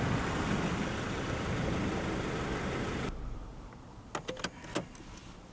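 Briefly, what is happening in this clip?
Car on the road: a steady rush of tyre and engine noise. It cuts off suddenly for quieter cabin rumble.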